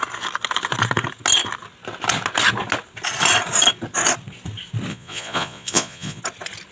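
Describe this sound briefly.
Small plastic pencil sharpeners clattering as they are dropped and tipped onto a wooden tabletop: runs of sharp clicks and rattling that come and go.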